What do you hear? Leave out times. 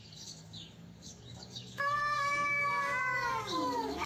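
Cats yowling in long, wavering, drawn-out howls that dip in pitch and rise again, the caterwauling of rival cats squaring off.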